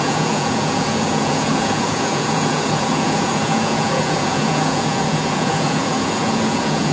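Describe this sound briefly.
Steady roar of a gas stove burner under a large aluminium pot of simmering meat curry, with a few sharp clinks of a metal ladle against the pot in the first part.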